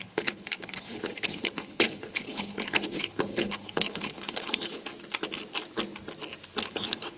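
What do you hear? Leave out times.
Hand screwdriver driving screws through a plastic mounting bracket into a water filter head: a busy run of small irregular clicks and scrapes as the screws are turned tight.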